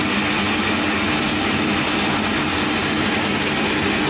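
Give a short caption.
Sugar syrup boiling in a pan with rasmalai chhena discs cooking in it: steady bubbling, over a steady low hum.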